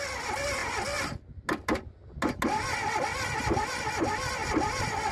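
Starter motor cranking the Fiat 127's old 100GL four-cylinder engine in two long runs, with a rhythmic pulse as it turns over. There is a break about a second in with a few clicks, and the engine does not catch.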